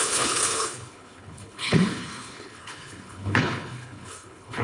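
A rushing scrape lasting about a second, then three separate knocks about a second and a half apart.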